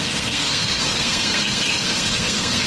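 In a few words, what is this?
rushing noise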